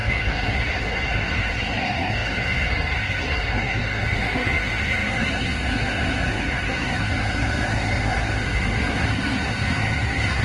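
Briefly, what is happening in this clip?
Truck-mounted crane's diesel engine running steadily with a humming whine as it hoists a cut tree section.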